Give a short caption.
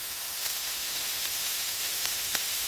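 Butter sizzling on a hot Blackstone flat-top griddle: a steady frying hiss.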